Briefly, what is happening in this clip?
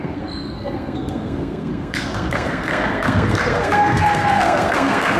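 Gymnasium basketball game sounds: voices from players and spectators.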